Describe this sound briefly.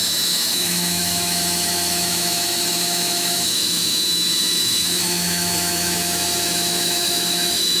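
Tormach PCNC 1100 CNC mill spindle driving a two-flute carbide endmill through aluminium plate in a deep high-speed pass.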